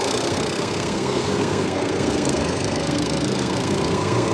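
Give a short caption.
Small go-kart engines buzzing as the karts lap the circuit. The pitch rises and falls gently with the throttle through the turns.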